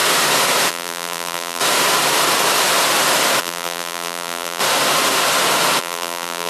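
Optimus 8R petrol camping stove's vaporising burner running with a blue flame, a steady, even hiss.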